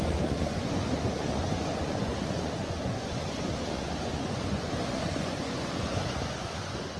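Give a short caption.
Atlantic Ocean surf breaking and washing up the beach: a continuous rushing that swells and eases as each wave comes in.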